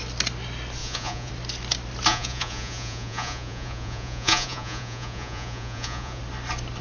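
Scattered small crackles and taps as strips of Gorilla Tape are handled and pressed down over the fuel-filler opening of a steel motorcycle gas tank, the sharpest click a little under four and a half seconds in. A steady low hum runs underneath.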